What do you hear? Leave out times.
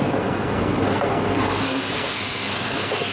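Liquid jelly packaging machine running.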